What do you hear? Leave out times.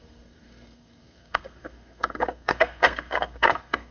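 Quick clicks and knocks of 3/8 carriage bolts and hardware being handled and pushed into a plastic drop base and metal sensor bracket.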